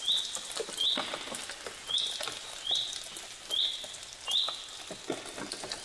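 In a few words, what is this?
animal call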